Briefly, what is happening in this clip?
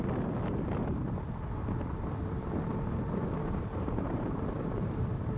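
Wind rumbling on the microphone of a fat bike riding along an asphalt path.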